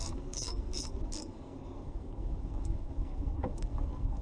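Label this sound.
fishing reel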